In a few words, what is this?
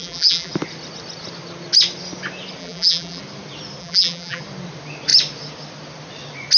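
robin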